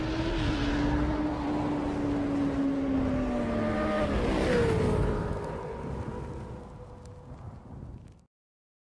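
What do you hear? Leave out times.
Roadside street ambience of passing traffic with people's voices.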